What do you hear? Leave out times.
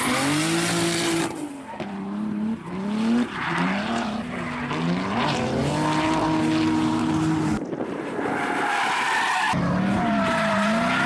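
Drift cars sliding with the throttle worked hard: engines revving up and down over and over while the rear tyres squeal and hiss in wheelspin. The sound breaks off abruptly several times as one run gives way to the next.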